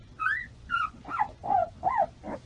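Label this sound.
puppy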